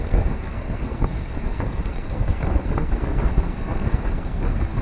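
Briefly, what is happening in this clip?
Wind buffeting the microphone of a camera on a moving road bike: a steady, low, constantly fluttering noise at riding speed.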